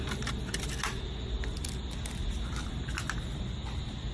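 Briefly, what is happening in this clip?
Sharp plastic clicks and snaps from handling a Logitech M221 wireless mouse as its battery cover is unlatched and taken off.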